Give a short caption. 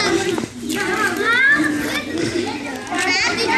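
A crowd of children's voices chattering and calling out at once, many overlapping.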